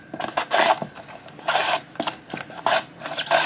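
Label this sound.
vegetable slicer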